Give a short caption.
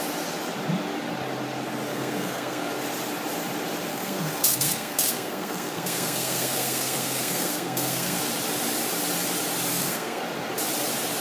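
Compressed-air gravity-feed touch-up spray gun spraying paint in hissing bursts.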